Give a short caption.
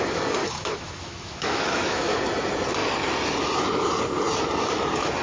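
Handheld gas torch blowing a steady flame into a bee smoker to light the dry grass fuel, with scattered crackling ticks.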